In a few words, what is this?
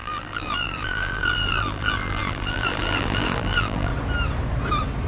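bird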